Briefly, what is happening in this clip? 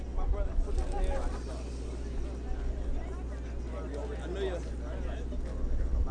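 Several people talking indistinctly at once, over a steady low rumble.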